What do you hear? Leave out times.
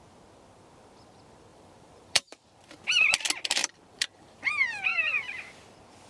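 Common buzzard mewing.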